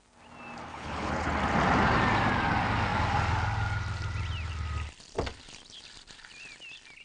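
A car pulls up with its engine running, and the engine stops abruptly about four and a half seconds in. A single thunk follows, then faint bird chirps.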